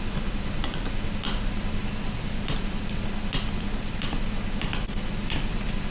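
Light, irregular clicks and taps as a small circuit board is handled and a soldering iron tip works the pins of a surface-mount chip, over a steady low hum.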